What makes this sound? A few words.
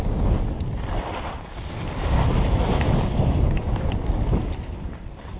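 wind noise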